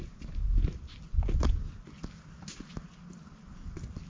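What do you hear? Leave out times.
Footsteps on snow-covered pond ice.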